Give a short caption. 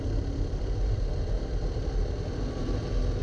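Racing kart engine running hard at speed, heard from onboard the kart, its pitch rising and falling as the driver accelerates out of corners and lifts into them, over a heavy low rumble.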